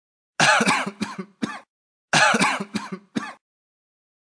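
A person coughing in two fits about a second and a half apart, each a loud cough followed by a few shorter ones.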